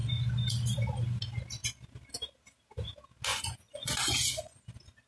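Metal spoon clinking and scraping against a plate as rice is scooped up, in scattered light clicks. The loudest is a short scrape a little past the middle, followed closely by a longer one. A low steady hum drops out about a third of the way in.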